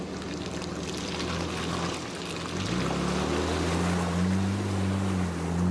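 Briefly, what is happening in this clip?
Jeep Grand Cherokee engine pulling steadily.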